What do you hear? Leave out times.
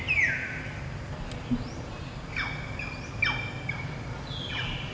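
Birds calling: many short calls that each slide down in pitch, repeated and often overlapping.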